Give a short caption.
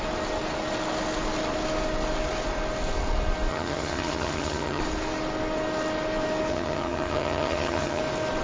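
Dewulf Kwarto self-propelled chicory root harvester running while lifting roots: a steady machine drone from the engine and working parts, with a steady whine of several pitches over it.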